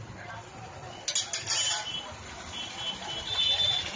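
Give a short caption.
Metal utensils clinking and scraping against a large iron griddle and steel bowls, over a steady sizzle of oil where potato patties are shallow-frying on the griddle.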